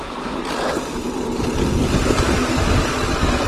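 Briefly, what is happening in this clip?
Electric mountain bike's drive motor running steadily under pedal assist as the rider tries to ride out of a muddy rut where he was stuck.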